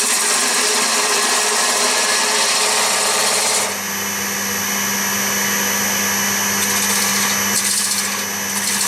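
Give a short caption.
A wood lathe runs with a steady motor hum while a turning tool cuts into the spinning walnut blank.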